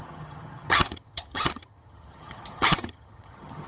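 Airsoft guns firing: a handful of separate sharp shots spread over a few seconds, the loudest about a second in and about three seconds in.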